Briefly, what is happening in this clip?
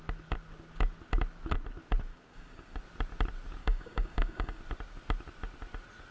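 A mountain bike rattling over a rough, rutted dirt track.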